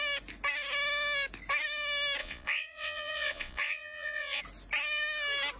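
French bulldog puppy giving a run of high, drawn-out whines, about one a second, seven in all.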